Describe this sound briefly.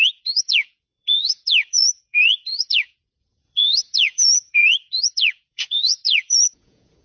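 Oriental magpie-robin singing.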